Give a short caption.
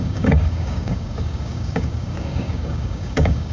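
Irregular sharp clicks and taps of a small screwdriver prying at a plastic quick-release clip on a fuel line at the fuel pump cap, working the clip loose.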